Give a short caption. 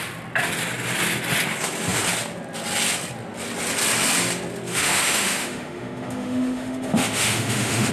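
Clear plastic wrapping sheet rustling and crinkling in irregular bursts as it is handled and pulled back off a treadmill packed in a cardboard box.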